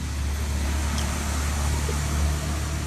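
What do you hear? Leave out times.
A passing motor vehicle.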